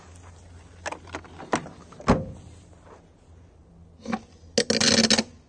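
Fuse of a small ball-shaped firecracker fizzing as it burns, then a few knocks and a sharp thump about two seconds in. A half-second burst of rough noise comes near the end.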